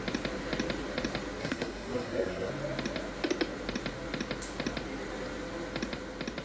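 Light & Wonder Dragon Train poker machine spinning again and again on losing spins: quick runs of clicks as the reels stop, about once a second, over steady background noise.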